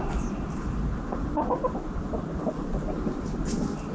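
Backyard hens clucking softly, with a quick run of three or four clucks about one and a half seconds in, amid faint pecking clicks as they peck at a carved pumpkin.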